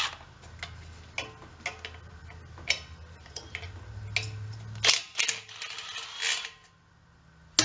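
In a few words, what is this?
power tool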